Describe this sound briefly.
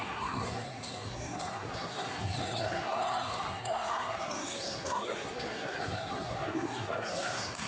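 Indistinct chatter from spectators in a reverberant school gymnasium, with a basketball bouncing on the hardwood floor now and then.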